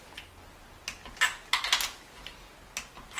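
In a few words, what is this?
torque wrench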